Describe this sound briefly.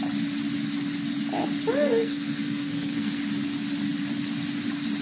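Chicken fingers deep-frying in hot oil in a wide pan: a steady, even sizzle, with a constant low hum underneath.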